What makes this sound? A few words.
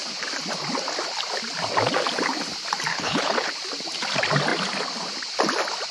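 kayak paddle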